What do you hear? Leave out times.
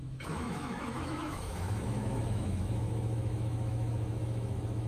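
Whipple-supercharged 427 cubic-inch V8 running hard on an engine dyno.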